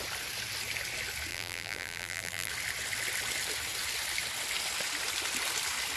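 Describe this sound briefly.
Garden fountain's water jets splashing and trickling into its basin.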